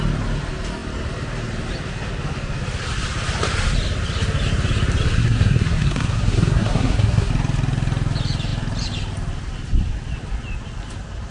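Motor scooter engines running along a narrow street. One passes close, loudest around the middle, then fades. There is a sharp thump about nine and a half seconds in.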